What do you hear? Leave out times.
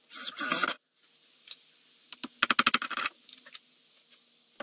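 Work-handling noise: about five short bursts of rustling and scraping.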